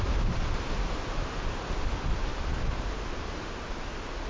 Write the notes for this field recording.
summer afternoon with strong and hot winds